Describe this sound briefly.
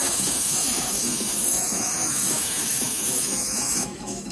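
Iwata Neo airbrush spraying paint.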